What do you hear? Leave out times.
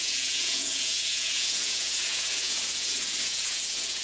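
Toilet flushing.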